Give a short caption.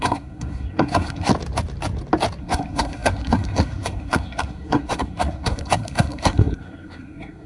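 Repeated chopping, a blade striking wood.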